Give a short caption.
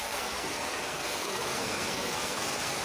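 Sea surf washing up a pebble beach in a steady rush, with a few faint ticks.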